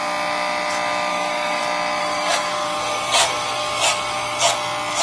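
Corded electric hair clippers running with a faint, steady buzz. About five brief, louder rasps come in the second half as the blades pass through hair at the back of the head.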